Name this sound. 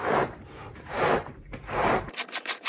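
glove rubbing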